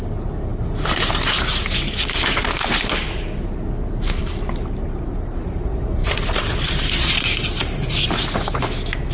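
Pages of a small paper booklet being turned by hand: several bursts of paper rustling with small flicks, the longest about half a second in and again past the middle.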